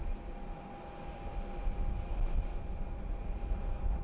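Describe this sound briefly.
Aircraft on the runway.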